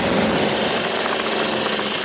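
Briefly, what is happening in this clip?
Vintage motorcycle engines running as the bikes come along the course road.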